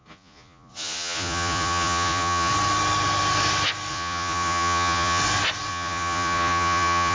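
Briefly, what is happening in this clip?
Airbrush spraying paint.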